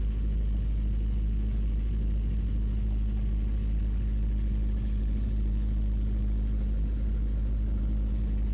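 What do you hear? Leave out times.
Motor cruiser's inboard diesel engine running loudly and steadily at cruising speed, a constant low hum that does not change in pitch.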